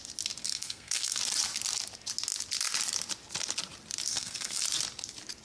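Wrapper of a 2018 Bowman baseball card pack crinkling and tearing as it is ripped open by hand and the cards are pulled out; the crinkling stops near the end.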